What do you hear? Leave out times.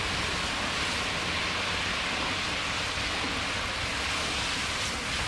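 Chunks of meat sizzling in hot oil in a large cast-iron kazan over a wood fire, with the pieces stirred through the oil.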